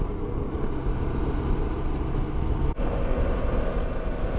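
Motorcycle engine running steadily at riding speed, with wind and road noise on the camera microphone; the sound briefly breaks off about three seconds in.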